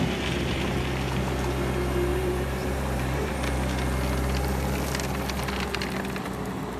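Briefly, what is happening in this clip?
Diesel engine of a Bobcat T650 compact track loader running steadily under load while its bucket digs into a pile of crushed-stone gravel, the stones crunching and rattling, along with the steel-embedded rubber tracks grinding over the gravel.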